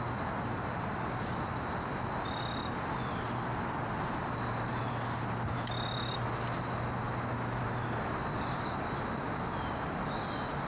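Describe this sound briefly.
Outdoor field ambience with insects trilling steadily over a constant background rush.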